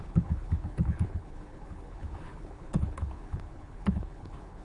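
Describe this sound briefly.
Computer keyboard being typed on: irregular clusters of key clicks, over a steady low hum.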